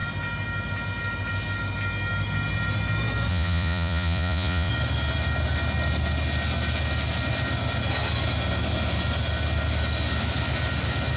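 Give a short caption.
Diesel locomotives of a loaded coal train rumble past at a level crossing, with a whine rising as they approach.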